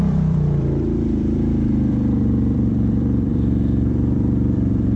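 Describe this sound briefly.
Can-Am Outlander XMR 1000 ATV's Rotax V-twin engine running under throttle through an aftermarket Big Gun exhaust, the engine note dropping and climbing again several times as the rider eases off and gets back on the gas.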